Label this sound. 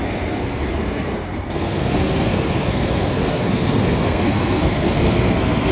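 river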